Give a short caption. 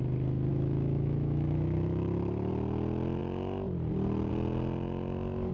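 Ducati Scrambler 800's air-cooled L-twin engine under way, its pitch climbing as it accelerates and sinking as it eases off several times over, with abrupt breaks at gear changes.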